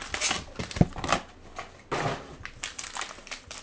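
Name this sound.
card pack wrapper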